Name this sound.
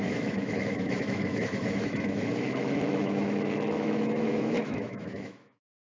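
car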